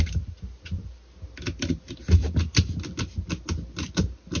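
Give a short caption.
Handling noise from a DeWalt 20V drill body converted to an air horn as it is turned over and worked on by hand. It is a continual irregular run of small plastic clicks, taps and knocks with low thumps, and the horn is not sounded.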